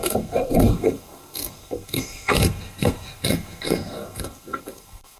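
Scissors cutting through carpet: a series of faint, short snips that stop about a second and a half before the end.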